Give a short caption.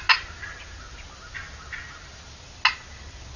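Wild turkey hen cutting.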